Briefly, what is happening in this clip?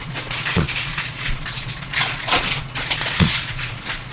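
Stiff glossy trading cards being handled: a stack of Topps Chrome soccer cards sliding and swishing against each other in the hands, with a few soft knocks against the table.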